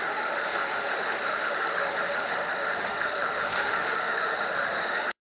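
G scale model train running on its track, heard from a camera riding on the train: a steady mechanical rolling noise that cuts off abruptly about five seconds in.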